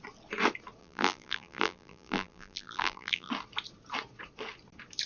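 Close-miked chewing of a salsa-dipped tortilla chip: irregular wet smacks and crunches, about three a second.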